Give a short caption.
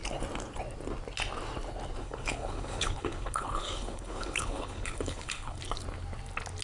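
Close-up chewing and mouth sounds of a person eating beef curry and rice by hand: wet smacks and sharp clicks at an irregular pace, with no talk.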